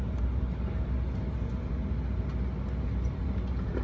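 Airliner cabin noise while taxiing after landing: a steady low rumble of the jet engines at idle and the wheels rolling on the taxiway.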